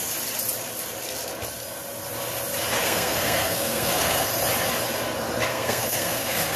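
Aspiron CA006 canister vacuum cleaner running steadily with a rushing hiss and a low hum, its floor brush, set for hard floors, sweeping over tile and sucking up small debris.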